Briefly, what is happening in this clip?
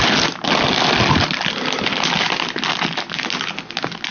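Plastic packaging bags crinkling and rustling as bagged parts are handled and lifted out of a cardboard box.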